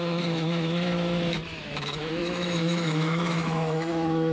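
Gas stick edger's small two-stroke engine running at high revs as its blade cuts the lawn edge along the pavers. The engine eases off briefly about one and a half seconds in, then picks back up.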